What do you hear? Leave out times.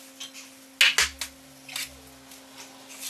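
Hydraulic hose and its metal fittings being handled against the steel frame of a forging press.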